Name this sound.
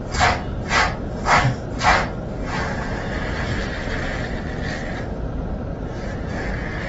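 dog brush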